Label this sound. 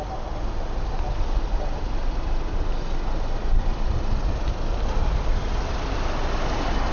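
wind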